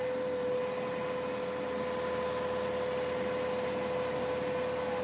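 Langmuir Systems MR-1 CNC mill cutting mild steel with a six-flute carbide end mill at about 5,000 RPM. It makes a loud, steady, high-pitched cutting whine that holds one pitch over a steady hiss.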